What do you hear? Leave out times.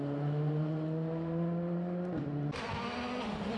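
Rally car engine accelerating hard.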